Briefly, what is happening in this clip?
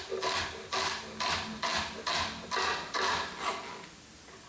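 Chef's knife finely chopping an onion on a wooden cutting board.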